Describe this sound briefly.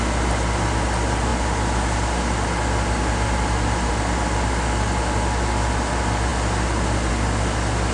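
Steady mechanical hum, like an electric fan or air conditioner running.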